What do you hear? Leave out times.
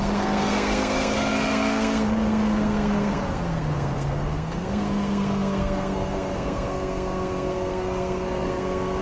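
Honda K20 inline-four in a Lotus Elise, heard from inside the cabin under hard driving on track.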